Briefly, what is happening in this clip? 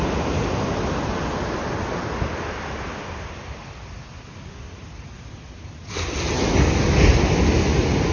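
Ocean surf breaking on a sandy beach, waves rolling in and washing up the sand in a steady wash that swells and ebbs.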